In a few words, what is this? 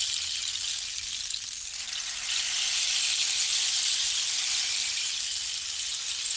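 hiss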